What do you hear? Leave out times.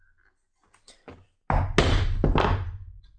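Round hole punch being driven through the holster leather and its lining with a mallet.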